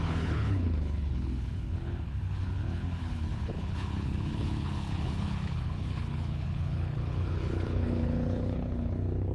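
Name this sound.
ATV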